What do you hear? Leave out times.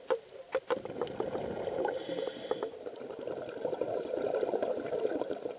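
Scuba diver breathing through a regulator underwater: short high hisses on each inhale alternating with longer swells of rushing exhaled bubbles, over several breath cycles.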